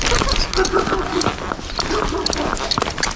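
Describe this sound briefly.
A Missouri Fox Trotter's hooves beating on a paved road in a quick, steady run of clip-clops as the horse moves out.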